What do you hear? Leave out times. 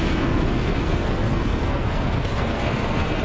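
Racing go-kart engine running at speed through a lap, its pitch rising and falling faintly under a steady rush of wind and rumble.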